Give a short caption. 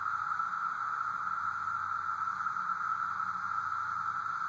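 Chorus of 17-year periodical cicadas (Brood II) droning, a steady, even, high-pitched whine that holds without a break.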